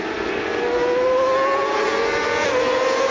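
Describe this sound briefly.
Racing motorcycle engines at high revs, several at once, their pitch rising and falling as the bikes accelerate and slow through the corners.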